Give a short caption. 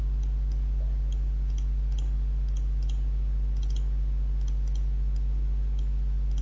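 Computer mouse clicking at irregular intervals, short sharp clicks over a steady low electrical hum.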